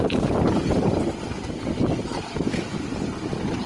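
Jeep Wrangler Rubicon crawling slowly over rock with its engine running low, mixed with gusty wind on the microphone; a few short sharp ticks sound through it.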